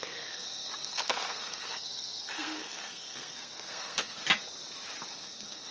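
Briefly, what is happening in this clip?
A steady, high-pitched chorus of insects, with sharp knocks and clicks now and then.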